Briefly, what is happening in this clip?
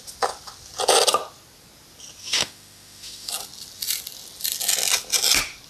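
Old, damaged leather covering being peeled and torn off the brass barrels of a pair of vintage opera glasses: irregular rips and crackles with a few sharp snaps, in spurts with short pauses between.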